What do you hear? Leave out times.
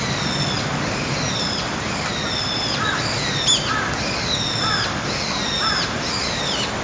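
Wild birds calling outdoors. A run of short, lower-pitched calls fills the first part.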